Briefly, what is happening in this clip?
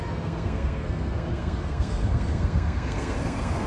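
Loud, steady low rumble of outdoor street noise, with no distinct events.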